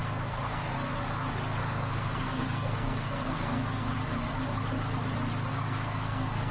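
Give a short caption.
Drain-jetting unit's engine running steadily while it drives a high-pressure water jet through a just-cleared manhole outlet.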